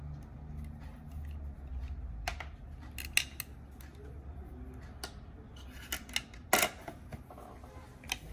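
Scattered light clicks and taps of a pair of metal-framed eyeglasses being handled and set down on a tabletop, the loudest a short clatter about six seconds in, over a low steady hum.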